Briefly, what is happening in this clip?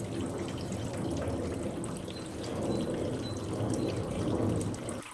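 Steady rushing, trickling noise like running water, swelling and easing, with a couple of faint high chirps.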